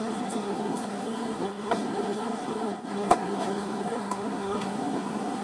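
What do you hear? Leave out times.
A steady mechanical hum, with a knife cutting through fish and knocking a few times on the cutting board.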